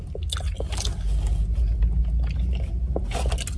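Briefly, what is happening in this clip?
Close-up mouth sounds of someone biting and chewing a soft jam doughnut, with many small sharp wet clicks. A steady low rumble of the car cabin sits underneath.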